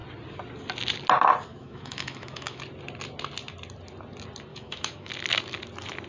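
Thin plastic wrappers crinkling and crackling in the hands as small snacks are unwrapped, with a short loud burst of noise about a second in.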